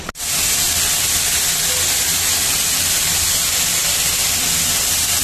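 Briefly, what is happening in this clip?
Egg curry gravy sizzling and bubbling in a pan as a steady hiss.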